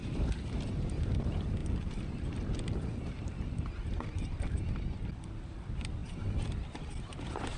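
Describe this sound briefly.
An electric mountain bike ridden up a rough, rocky technical climb: a loud low rumble of wind buffeting the microphone, with frequent knocks and rattles from the bike over the rocks.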